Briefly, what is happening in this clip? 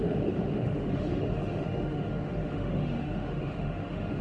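Alstom Citadis 302 tram running steadily along its track, heard from inside the front of the car: a continuous rumble of wheels and running gear.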